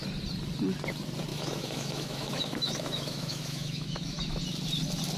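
Rustling and light steps through dry grass and brush, with scattered faint clicks, over a steady low hum and a few faint high chirps.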